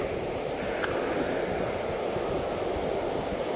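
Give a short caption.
Surf washing and breaking on a sandy shore, a steady rushing noise, with wind buffeting the microphone.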